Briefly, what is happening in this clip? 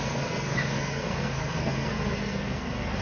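Shantui SD16E crawler bulldozer's diesel engine running steadily under load as it pushes soil.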